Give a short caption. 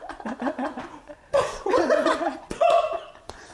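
Several men laughing together in bursts, with short breaks between them.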